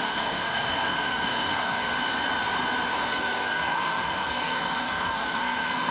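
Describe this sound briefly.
Railway snow blower running steadily: a constant rushing noise with a high, steady whine over it.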